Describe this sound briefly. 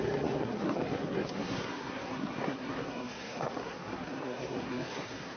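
Bicycle rolling along a paved path.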